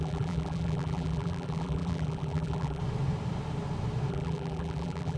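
Coleman Mach 10 NDQ 13,500 BTU rooftop air conditioner with its fan running on low: a steady low hum with an even airy hiss.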